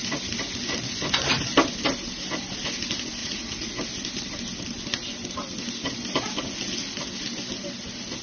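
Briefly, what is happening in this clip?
Pork sizzling as it is stir-fried in a small nonstick saucepan on a gas stove.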